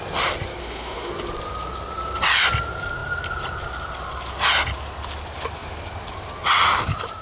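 A feral hog sow, out of sight, gives short breathy alarm huffs about every two seconds, four in all, the second and fourth the loudest: a wary sow warning the sounder about the trap. Behind them a faint wail slowly rises and falls.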